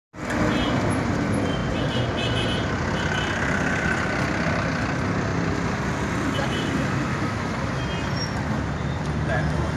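Roadside traffic noise: the steady hum of buses and other vehicles running and passing, with faint voices of people nearby.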